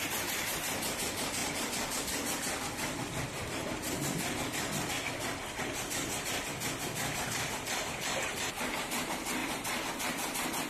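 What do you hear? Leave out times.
Motor-driven chaff cutter running and chopping green fodder, with a fast, even pulsing beat that holds steady throughout.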